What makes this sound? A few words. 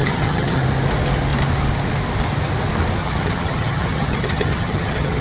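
wind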